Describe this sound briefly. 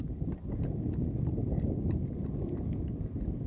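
Steady wind rumble on the microphone over open water, with scattered light clicks and knocks.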